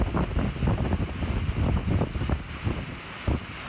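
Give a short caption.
Storm wind gusting against the microphone with uneven low buffeting for the first part.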